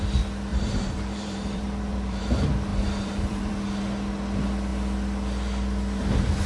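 A steady low hum with a few short, soft rushes of noise close to the microphone, a little louder about two and a half seconds in and again near the end.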